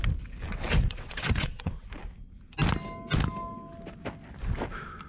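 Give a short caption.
Clattering and rustling of a short AR pistol being drawn from a backpack and readied.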